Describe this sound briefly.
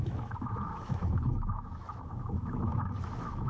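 Wind buffeting the microphone over choppy open sea, with water slapping against a plastic fishing kayak's hull.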